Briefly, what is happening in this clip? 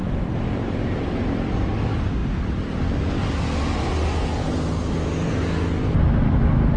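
Riding noise from a moving motorbike in town traffic: a steady engine hum under road and wind noise.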